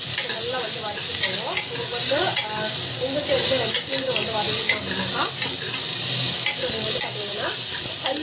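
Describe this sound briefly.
Chopped onions sizzling as they fry in hot oil in a pan, stirred with a spatula that scrapes and squeaks against the pan in short strokes.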